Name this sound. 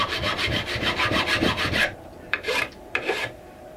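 metal file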